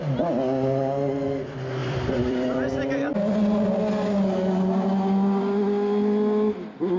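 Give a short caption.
Dallara F301 Formula 3 car's engine at full throttle, repeatedly climbing in pitch and dropping back as it shifts up through the gears.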